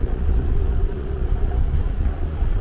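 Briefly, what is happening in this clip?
Toronto subway train running along the track at speed, heard from inside the car: a steady low rumble with a faint hum.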